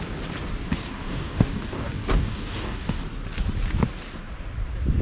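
Footsteps walking along an outdoor path, irregular steps over wind noise, with a louder low wind rumble on the microphone about four and a half seconds in.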